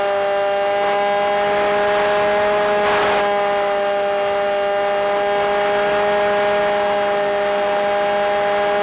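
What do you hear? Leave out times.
Multiplex Shark RC airplane's motor and propeller heard from an onboard camera.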